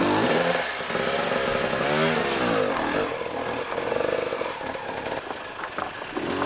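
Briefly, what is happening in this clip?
Hard enduro dirt bike engines revving, their pitch climbing and dropping again and again with the throttle.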